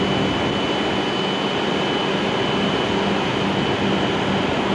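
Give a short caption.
Steady hum of Hokuriku Shinkansen trains standing at the platform with their onboard auxiliary equipment running: a low drone with a thin, high whine held over it.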